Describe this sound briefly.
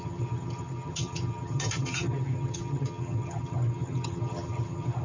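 A metal fork and spoon clinking and scraping against a plate several times while noodles are eaten, over a steady low hum.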